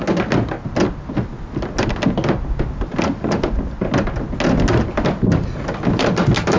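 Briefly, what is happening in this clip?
Irregular knocks, taps and clatter of transducer cables, connectors and a washer being handled against a plastic kayak hull, coming in clusters with a couple of quieter stretches.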